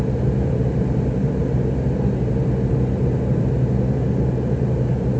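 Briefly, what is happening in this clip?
Steady drone inside a jetliner's cabin during the climb: engine and airflow noise with a strong low hum.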